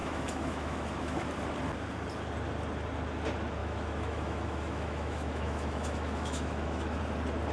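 A boat engine running steadily at the pier, a constant low rumble under an even wash of noise.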